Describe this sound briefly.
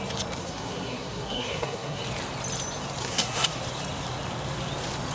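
Outdoor backyard ambience: a steady low background with faint short bird chirps.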